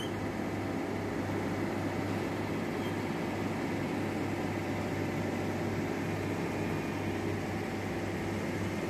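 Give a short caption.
Engine of a yellow railway track-laying machine, loaded with concrete sleepers, running steadily with a constant low hum.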